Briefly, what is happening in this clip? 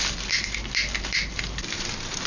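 Dry straw rustling and crunching as it is handled and pushed into the firebox of a wood-fired brick stove, with the fire crackling, many irregular crackles and snaps over a hiss.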